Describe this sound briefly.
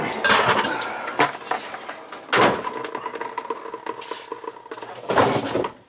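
Steel boiler expansion tank clanking and rattling against its fitting as it is unscrewed and taken down, several separate knocks with scraping between them.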